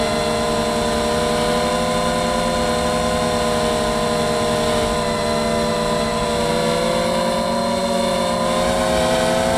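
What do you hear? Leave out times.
FPV quadcopter's electric motors and propellers whining continuously, the pitch rising and falling as the throttle changes.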